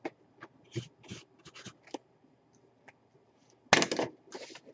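Cardboard box and packaging handled on a tabletop: a few short scrapes and rustles, with a louder scrape about four seconds in.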